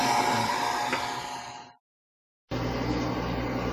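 Handheld hair dryer blowing on a washing machine's wet wiring connectors, fading out about two seconds in. After a brief silence, an LG front-load washing machine runs with a steady low hum, working normally after its connectors were dried.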